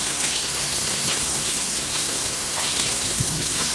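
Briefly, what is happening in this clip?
Heavy thunderstorm rain falling steadily: an even hiss with scattered ticks of drops.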